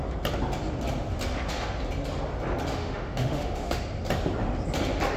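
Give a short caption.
Wooden chess pieces being set down hard on the board and chess clock buttons being pressed in a fast blitz game.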